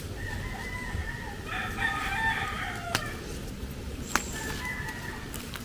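A rooster crows once, faintly, about two seconds in. A few sharp snaps stand out around it as the sweet potato tops are picked off by hand.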